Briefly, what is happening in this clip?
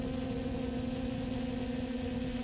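3DR Solo quadcopter's motors and propellers running with a steady, loud hum and rushing prop-wash noise, heard from a GoPro mounted on the drone.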